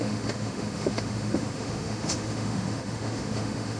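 A steady low hum with a few faint, scattered clicks and knocks, such as someone moving about and handling objects.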